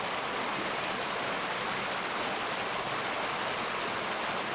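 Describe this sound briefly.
Shallow rocky forest stream running steadily, water rushing and splashing over stones and a small cascade.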